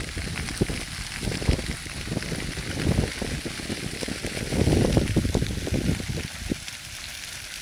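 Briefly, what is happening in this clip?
Dry grass burning across a field, the flame front crackling and hissing steadily.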